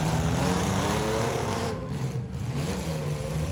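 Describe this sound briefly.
Several small demolition-derby cars' engines revving hard together, their pitches rising and falling and overlapping, with scattered knocks and crunches as the cars ram each other.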